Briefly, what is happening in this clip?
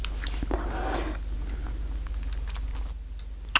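Someone crunching and chewing candy-coated M&M's chocolate candies.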